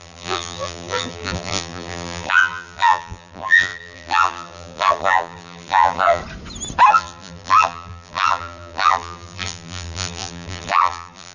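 Dog barking: a run of about fifteen short, sharp barks starting about two seconds in, mostly two a second, with a last bark after a short pause near the end.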